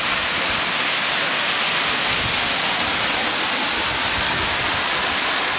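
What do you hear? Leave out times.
Steady, dense hiss of a waterfall: a thin curtain of water falling from a rock overhang and splashing below. Occasional short low buffets sit under it.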